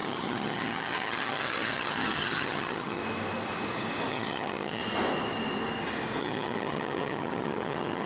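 R160A subway train pulling out of an underground station and running off down the tunnel, with steady wheel and motor noise that swells soon after it starts moving. About halfway there is a brief high-pitched tone and a sharp click, and the sound drops off a little near the end as the train gets farther away.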